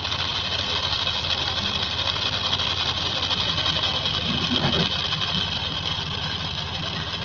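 Small brushed DC toy motor running steadily on battery power, a continuous high whirring whine that eases slightly near the end.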